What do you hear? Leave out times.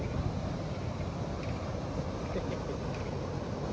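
Waterfall plunging into a rock pool: a steady, loud rush and roar of falling water with a deep rumble.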